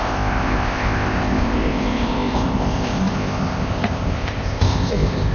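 City street traffic: a steady low rumble of road vehicles, with one vehicle's engine hum rising and fading in the middle.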